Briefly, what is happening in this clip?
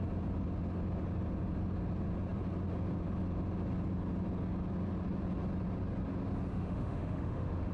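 Steady low engine drone with tyre and wind noise inside a car's cabin cruising at motorway speed. The engine note shifts slightly in pitch a few times.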